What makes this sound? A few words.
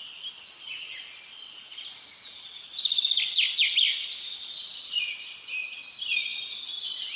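bird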